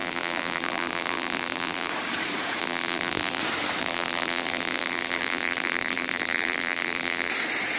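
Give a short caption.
A small stream's steady rushing and splashing as it pours over rock ledges at the head of a waterfall.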